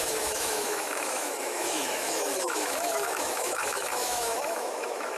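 A rubber radiator hose squeaking and scuffing in wavering bursts as it is twisted and pushed onto the thermostat housing neck of a slant-six engine, with a few light clicks of hand and clamp, over a steady hiss of rain.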